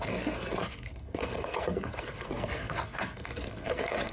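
Cardboard packaging being handled: a box's lid and card insert lifted and moved, with rustling and several light knocks and scrapes.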